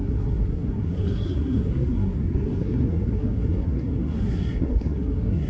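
Airbus A319 cabin noise heard in flight from a window seat over the wing: a steady, deep rumble of engines and airflow.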